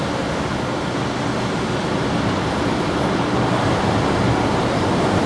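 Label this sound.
motor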